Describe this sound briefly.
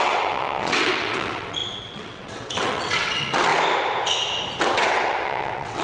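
A squash rally in an enclosed court.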